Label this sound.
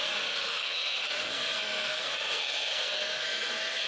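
drill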